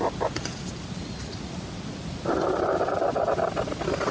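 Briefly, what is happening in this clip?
Fine-tip pen scratching on paper.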